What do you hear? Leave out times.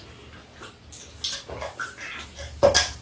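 People eating close to the microphone: chewing and mouth noises, with a few sharp clicks of a spoon and chopsticks against bowls and the metal tray.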